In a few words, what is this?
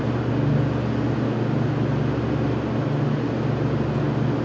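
table tennis ball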